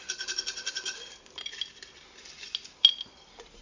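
An automatic pet feeder going off: a steady whir for about the first second and a half, then scattered clinks, the sharpest about three seconds in.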